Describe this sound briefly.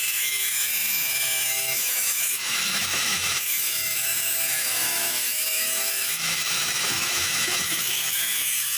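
Power tool running under load.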